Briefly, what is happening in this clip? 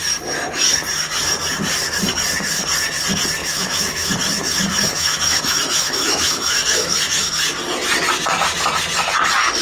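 Flat sharpening stone rubbed back and forth along a milling machine's table in repeated scraping strokes, stoning off small burrs and raised ding marks.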